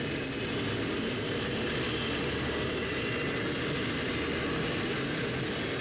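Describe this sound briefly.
Boeing 747-400's General Electric CF6 turbofan engines running during pushback.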